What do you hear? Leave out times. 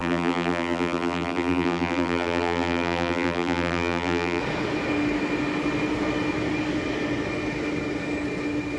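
ÖBB Class 1116 Taurus electric locomotive pulling a passenger train away from the platform.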